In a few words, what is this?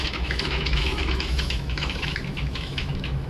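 clicking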